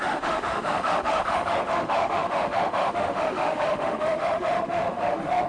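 Large-scale model train running close by, with a steady rhythmic beat of about four to five pulses a second.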